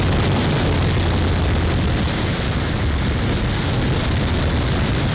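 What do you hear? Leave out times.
Loud, steady airflow rushing over the onboard action camera of a flying RC model aircraft, with a low drone underneath that swells and fades.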